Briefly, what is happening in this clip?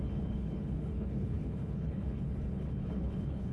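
Cabin noise of an Embraer 170 jet on the runway, heard from a seat over the wing: the GE CF34 turbofan engines running with a loud, steady low rumble and a faint steady high whine.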